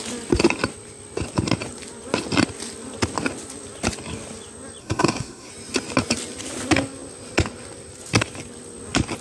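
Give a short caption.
Wild honeybees buzzing in a steady low hum around their disturbed nest.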